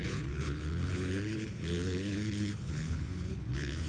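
Motocross bike engine revving up and down as it is ridden over a muddy track, heard from on board.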